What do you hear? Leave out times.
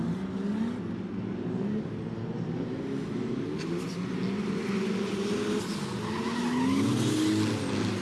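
Drift cars sliding in tandem on a wet track, their engines revving up and down with tyre noise as they slide.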